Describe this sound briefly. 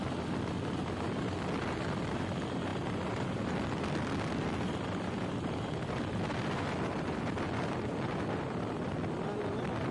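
Sport motorcycle riding at speed: a steady rush of wind on the microphone with the engine and tyre noise running underneath.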